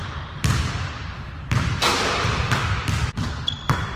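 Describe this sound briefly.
Basketballs bouncing again and again on a hardwood gym floor, each impact echoing in the large hall, with a few short high sneaker squeaks.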